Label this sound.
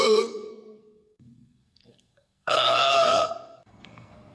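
burp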